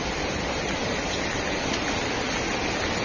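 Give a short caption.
Steady, even rush of flowing river water.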